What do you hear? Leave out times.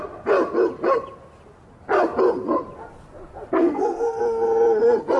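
A dog barking in quick volleys of several barks each.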